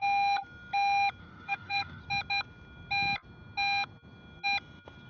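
Nokta Makro Legend metal detector giving its target tone as the coil sweeps over a buried nickel test target. It sounds as about ten beeps of the same mid pitch, some short and some longer, at an uneven spacing that follows the passes of the coil.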